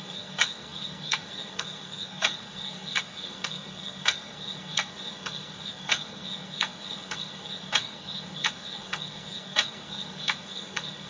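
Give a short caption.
Crickets chirping in a steady, high, pulsing trill, over a low hum.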